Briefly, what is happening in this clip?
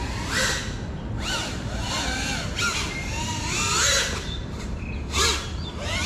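GEPRC Cinelog 35 FPV cinewhoop's brushless motors whining, the pitch rising and falling in a series of quick throttle bursts over a steady background noise.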